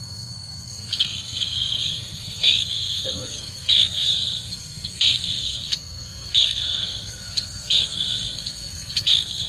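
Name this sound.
animal call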